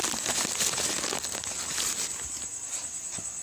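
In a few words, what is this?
handling noise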